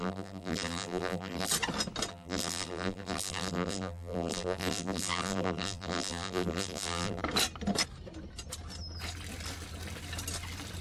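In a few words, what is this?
water pump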